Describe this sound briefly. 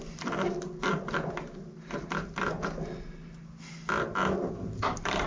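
Rubber propane hose being pushed and worked through a freshly drilled hole in a log wall: irregular scraping, rubbing and light knocks of hose against wood.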